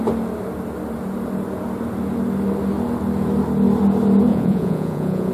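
Engine of a passing motor vehicle: a hum that grows louder toward the middle, then drops in pitch and fades near the end.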